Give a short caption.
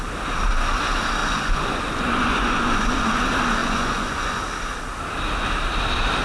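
Skis hissing and scraping over groomed snow on a downhill run, with wind buffeting the camera's microphone. The noise swells and eases as the turns go by.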